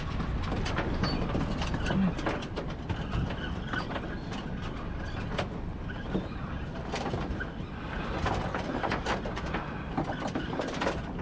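Steady wind and water noise on a small open fishing boat, with scattered sharp clicks and knocks.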